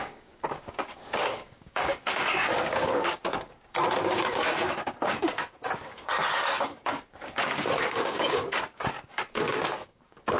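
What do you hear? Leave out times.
Van Mark sheet-metal bending brake being worked to form an outside corner post from trim coil: repeated rattling and clinking of the sheet stock as it is shifted, clamped and bent, in irregular bursts, with a couple of sharp clicks.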